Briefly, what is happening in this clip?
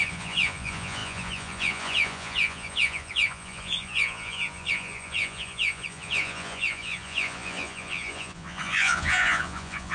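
A flock of broiler chicks peeping: a dense, continuous stream of short high chirps, over a low steady hum.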